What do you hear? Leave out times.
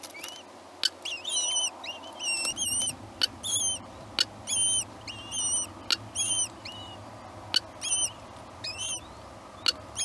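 Newly hatched Eurasian kestrel chicks cheeping in quick runs of high, thin begging calls while the female feeds them.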